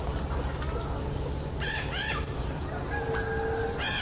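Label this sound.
bird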